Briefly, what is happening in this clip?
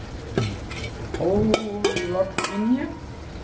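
Raw goat meat chunks going into a hot pan of fried onion and masala, sizzling steadily, with a metal spoon knocking and scraping against the pan as the meat is stirred to coat in the curry base.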